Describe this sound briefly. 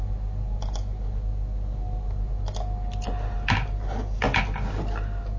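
Computer keyboard being typed on in scattered, irregular keystrokes, over a steady low hum.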